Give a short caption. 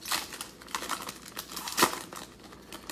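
Wrapper of a football trading-card pack crinkling and tearing as it is opened by hand, in a series of irregular crackles.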